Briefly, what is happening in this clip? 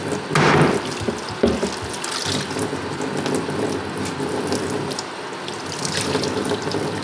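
Hot water running from a tap into a utility sink, steady throughout, with small clicks and scrapes of a knife working meat off a boiled skull.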